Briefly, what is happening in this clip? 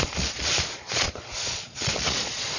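Hands squeezing and kneading soft foam squishy toys: faint rustling and scrunching of the foam with many small scattered clicks and taps as fingers press, shift and brush the bedspread.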